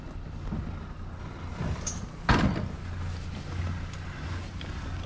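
Rope-rescue gear as a toboggan and its rack are lowered from a chairlift: rope running through a pulley with a few small clicks, and one loud clunk about halfway through, over a steady low rumble.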